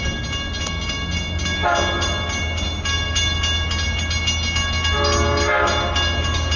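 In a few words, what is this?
train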